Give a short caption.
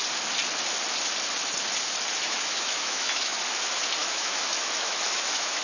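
Heavy rain pouring down steadily, a dense, even hiss of downpour.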